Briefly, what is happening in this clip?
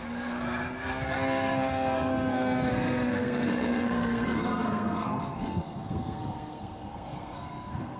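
Radio-controlled scale model Lysander airplane flying past overhead.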